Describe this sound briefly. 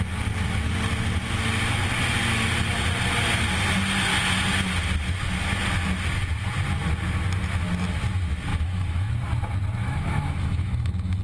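Škoda Fabia R2 rally car's four-cylinder engine heard from inside the cabin, running at high revs and rising and falling in pitch through gear changes while driven flat out on gravel.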